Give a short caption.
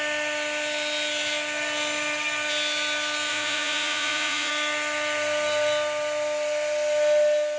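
CNC router spindle carving a wooden bed panel with a small end mill: a steady high-pitched motor whine with the hiss of the bit cutting through the wood.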